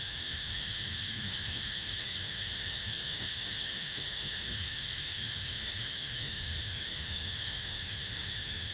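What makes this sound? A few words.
cicada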